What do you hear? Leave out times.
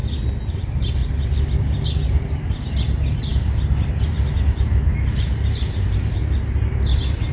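Birds chirping in short, repeated calls over a steady low rumble.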